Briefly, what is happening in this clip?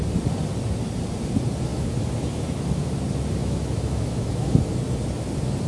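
Wind on the camera microphone.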